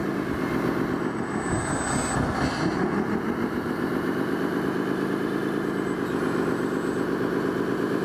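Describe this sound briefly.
RC Caterpillar bulldozer running as it drives and pushes dirt, its engine note rising and falling in pitch again and again with the throttle.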